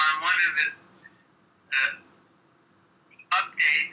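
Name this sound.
voice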